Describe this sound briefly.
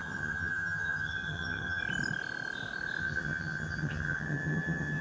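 Frogs trilling.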